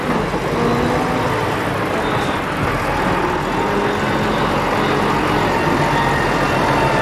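Diesel engine of a Volvo FMX hooklift truck running as it drives past close by on a dirt track, growing slightly louder as it approaches.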